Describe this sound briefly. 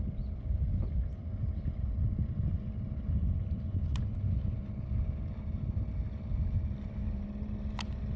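Wind buffeting the microphone, a rough, uneven low rumble, over a steady low hum.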